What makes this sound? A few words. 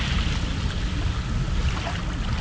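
ocean waves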